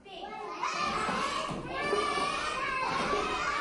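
A group of young children's voices calling out together, loud from about a second in.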